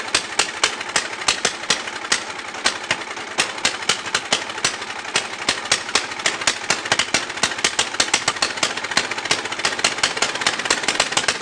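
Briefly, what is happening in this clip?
Single-cylinder lawn tractor engine running at high revs because its governor is seized, a runaway the owner could not easily stop.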